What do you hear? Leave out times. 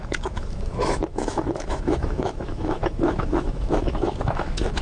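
Close-miked eating: a person chewing food, a dense run of small wet mouth clicks and crackles that now and then grows louder for a moment.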